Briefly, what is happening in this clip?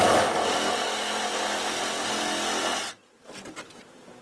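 Honey bees buzzing around an opened hive.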